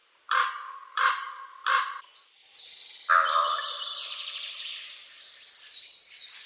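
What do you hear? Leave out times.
Crows cawing.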